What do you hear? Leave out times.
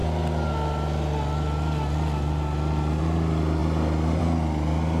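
John Deere 2653A reel mower's Yanmar three-cylinder diesel engine running steadily while the mower drives across grass.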